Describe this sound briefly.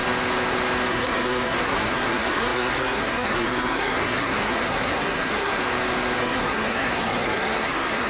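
Electric 3542 brushless motor and pusher propeller of a Zeta Phantom FX-61 flying wing in flight at part throttle, heard from a camera riding on the airframe: a steady hum of several tones over a rush of airflow.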